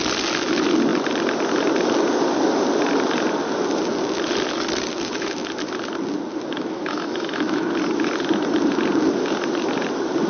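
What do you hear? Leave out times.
Steady rushing airflow noise on the onboard microphone of a fixed-wing FPV RC plane gliding with its electric motor cut to zero throttle, with occasional crackles of radio static from the analogue video link.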